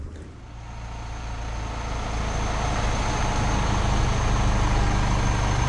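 A steady low engine drone that starts about half a second in and grows louder over the next few seconds, with a faint steady high whine above it.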